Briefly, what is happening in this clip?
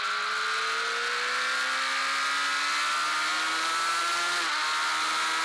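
Honda Fireblade's inline-four engine running at track speed, heard onboard over wind noise.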